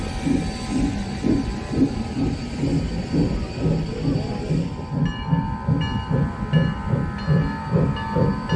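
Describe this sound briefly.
Santa Cruz Portland Cement No. 2 steam locomotive chuffing in a steady rhythm as it pulls its train past, the cars rolling on the rails.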